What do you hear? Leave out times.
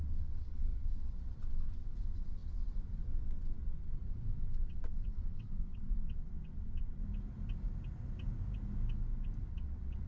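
Cabin sound of a Toyota Innova Venturer's 2.0-litre petrol four-cylinder under way: engine and road rumble.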